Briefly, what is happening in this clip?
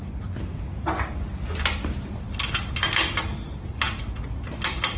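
Lock knobs being fitted and screwed onto the trunnion pins under a bandsaw's cast-iron table.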